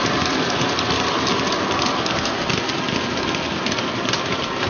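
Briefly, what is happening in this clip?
Model railway freight wagons rolling past on the track, a rapid irregular patter of small clicks from their wheels running over the rail and rail joints.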